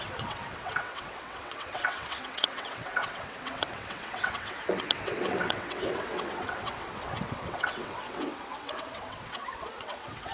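Wind-powered whirligig of metal, wood and 3D-printed plastic clicking and tapping irregularly as its propeller spins and drives the lumberjack figure's axe.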